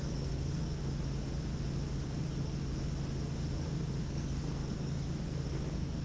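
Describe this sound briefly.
Helicopter in steady flight: a constant loud drone of rotor and engine, with a steady high whine above it.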